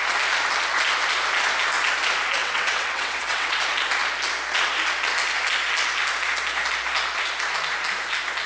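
Audience applauding: dense, steady clapping from many hands that slowly fades toward the end.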